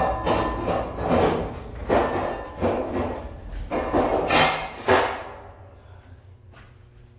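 Heavy metallic knocks and clanks, about two a second, each ringing briefly in an enclosed steel compartment, stopping about four and a half seconds in and leaving a faint hum.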